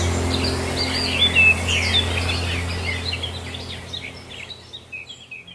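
Small birds chirping and trilling over a low steady hum, the whole sound fading out gradually.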